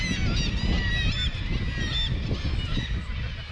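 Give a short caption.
A seabird colony of gulls calling, many birds at once in quick overlapping short cries.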